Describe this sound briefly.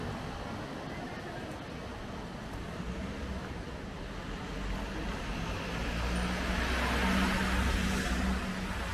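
Town-centre road traffic.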